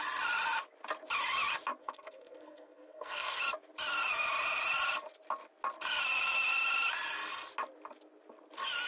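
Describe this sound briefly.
A small cordless drill boring into the wooden heel of a roller skate boot, running in about seven short bursts of motor whine with pauses between, the bit grinding through the wood.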